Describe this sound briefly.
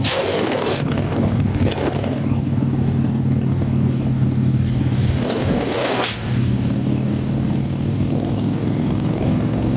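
Yamaha R1 sport bike's inline-four engine held at high revs through a long wheelie, its note climbing slowly, with a few brief rushes of wind noise.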